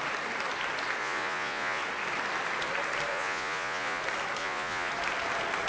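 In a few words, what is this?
audience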